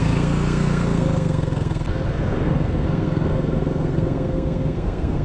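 Motorcycle engine running steadily while riding along, its exhaust pulsing evenly.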